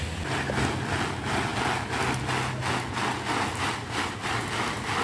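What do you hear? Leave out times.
Water spraying from a garden hose onto leaves and soil.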